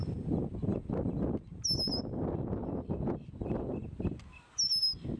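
Red-winged blackbird giving the same short, high call note three times, about two and three seconds apart. Low wind rumble on the microphone runs underneath.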